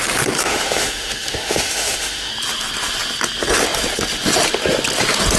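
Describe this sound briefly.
A bubble-wrapped cardboard box being cut open with a box cutter and its flaps pulled back: irregular crinkling of plastic wrap and rustling, scraping cardboard, with sharp clicks and knocks scattered through.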